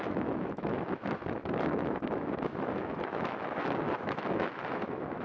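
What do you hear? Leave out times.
Wind buffeting the microphone of a helmet-mounted camera on a moving horse, with the horse's hoofbeats on grass underneath, loud throughout with irregular gusts and knocks.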